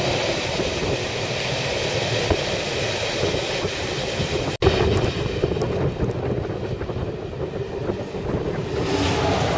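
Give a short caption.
Train running along the tracks, heard from inside a passenger carriage: a steady rumble with clickety-clack of wheels over rail joints.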